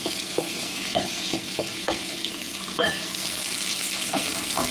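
Beef steaks and garlic cloves frying in oil in a pan: a steady sizzle with a few sharp clicks.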